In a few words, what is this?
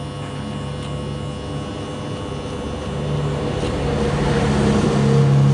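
hair clipper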